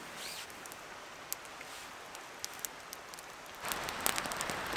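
Steady outdoor noise with scattered sharp ticks, like drops or small crackles. It steps up louder and fuller about four seconds in.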